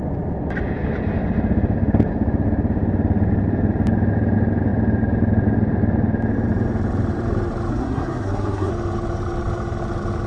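Yamaha TW125's single-cylinder four-stroke engine, fitted with an Akrapovic exhaust, idling steadily, with a few light clicks. A higher tone joins the engine sound about two thirds of the way in.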